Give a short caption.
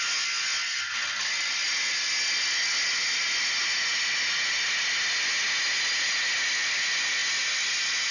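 A power tool running under load with a steady, harsh noise, typical of cutting or grinding on the suspension fabrication.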